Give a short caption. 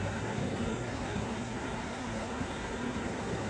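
Steady road and engine noise heard inside the cabin of a moving van.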